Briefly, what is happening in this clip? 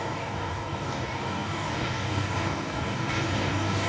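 Conrail diesel locomotives' air horn sounding a chord of several notes in two blasts: a short one.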